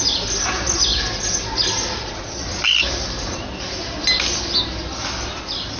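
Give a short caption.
Conures chirping: many quick high chirps, with a few louder, sharp calls scattered through. A low hum runs underneath.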